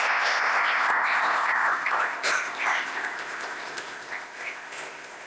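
Audience applauding, dense at first, then thinning to a few scattered claps and fading out near the end.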